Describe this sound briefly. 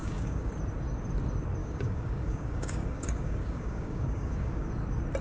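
Night insects trilling steadily, a high, fast-pulsing chirr, over a low steady rumble. A few light clicks and clinks come as salad is tipped from a stainless steel bowl onto a plate.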